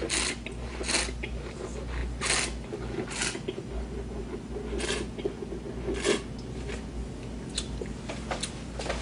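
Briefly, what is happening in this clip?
Red wine being sipped and slurped, with air drawn through the wine in the mouth to aerate it, heard as a series of short, airy sucking slurps at irregular intervals.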